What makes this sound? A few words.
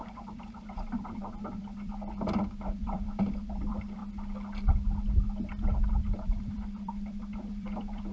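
electric motor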